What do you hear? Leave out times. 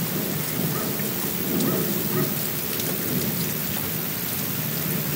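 Steady rain in a thunderstorm.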